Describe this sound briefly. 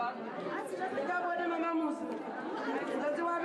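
Several people talking at once: overlapping chatter of voices in a large hall.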